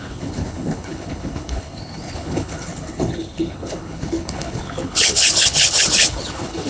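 Pigeons flying overhead, with a loud quick run of about eight wing flaps over about a second, about halfway through, as a pigeon beats its wings close by.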